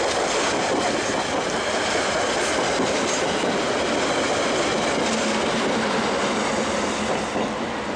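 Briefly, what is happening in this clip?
Metra bilevel commuter coaches rolling past close by, with the steady noise of steel wheels on the rails and clickety-clack over the joints.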